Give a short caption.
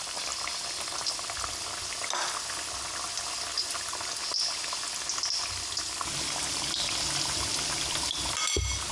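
Battered sweet potato slices frying in hot oil in a stainless steel pan.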